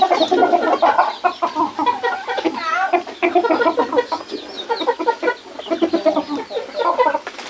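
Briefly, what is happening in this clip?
A flock of domestic chickens clucking, many short calls overlapping continuously.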